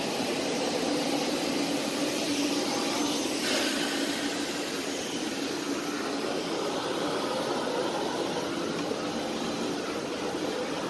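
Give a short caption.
Jet airliner engines running on an airport apron: a steady roar with a thin high whistle over it.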